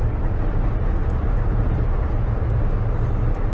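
Steady drone of a 1974 Cadillac hearse's 7.7-litre V8 engine and tyre and road noise while cruising, heard from inside the car.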